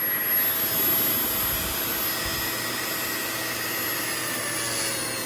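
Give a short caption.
Dremel rotary tool with a sanding drum running at high speed, grinding the axle hole of a metal caliper bracket wider.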